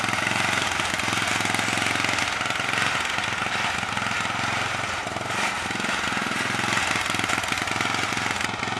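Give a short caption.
Small riding-mower engine running steadily as the converted mower is driven on pavement, with rapid even firing pulses.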